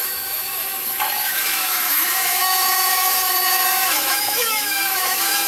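Parrot Bebop quadcopter's rotors whining in flight, a steady whine of several tones together. Near the end the pitch dips and rises again.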